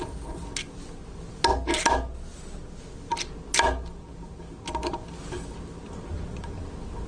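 Wowstick electric screwdriver's aluminium body clinking and knocking against its round aluminium stand as it is handled: a string of light metallic clicks, the sharpest about one and a half and three and a half seconds in.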